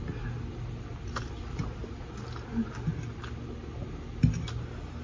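A person eating pancit canton noodles with a fork: scattered slurps, chewing sounds and light clicks of the fork, with a louder knock about four and a half seconds in. A steady low hum runs underneath.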